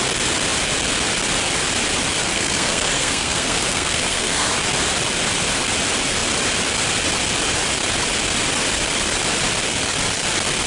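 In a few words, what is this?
hiss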